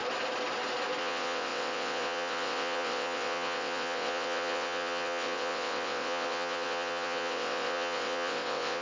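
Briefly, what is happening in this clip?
Bridgeport milling machine running an end mill through a metal bar while the power feed moves the table at its slowest feed.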